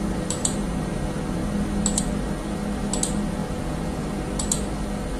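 Computer mouse button clicked four times, a second or so apart, each a quick pair of clicks from the press and release, over a faint steady hum.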